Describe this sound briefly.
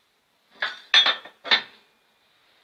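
Steel parts of a homemade metal shaper clinking and knocking against each other as they are handled. About five sharp, ringing clinks come first; after a short pause come four more, louder ones.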